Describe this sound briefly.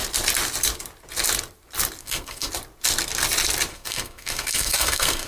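A foil trading-card pack crinkling and tearing as it is ripped open by hand, in a run of short rustles.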